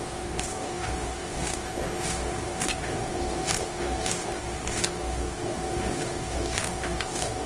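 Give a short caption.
Mandarin rind being pulled and torn away from the fruit by hand.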